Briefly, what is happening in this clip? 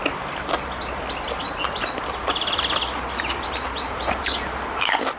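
Close-up eating sounds.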